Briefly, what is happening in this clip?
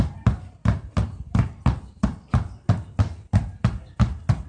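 Two basketballs dribbled at once on a concrete street.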